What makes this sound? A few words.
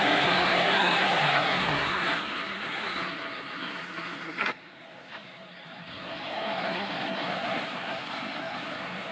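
SUV engine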